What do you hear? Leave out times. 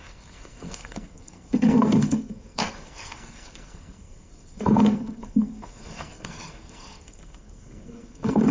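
A metal spoon scooping oily mango pickle into a plastic jar.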